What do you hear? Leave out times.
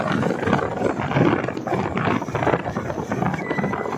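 Wind rushing over the microphone mixed with the running of motorcycle engines, heard from a moving motorcycle on the road.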